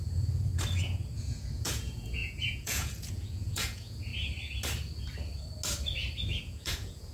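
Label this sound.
hoe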